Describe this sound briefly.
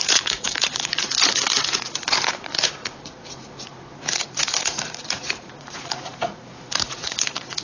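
Scissors snipping through foil trading-card pack wrappers, the wrappers crinkling as they are handled. The snipping and crinkling come in bursts that start and stop, over a faint steady low hum.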